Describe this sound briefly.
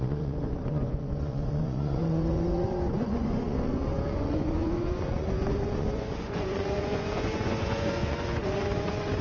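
Motorcycle engine heard onboard at racing speed with wind rush.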